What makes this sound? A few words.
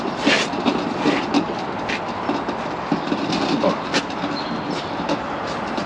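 impact wrench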